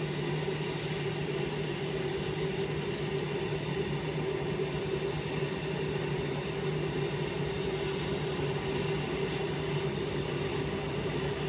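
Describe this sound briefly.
Light turbine helicopter of the Alouette II/Lama family running on the ground, its turbine giving a steady high whine over a low hum while the main rotor turns at low speed.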